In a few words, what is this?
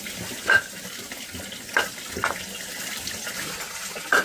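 knocks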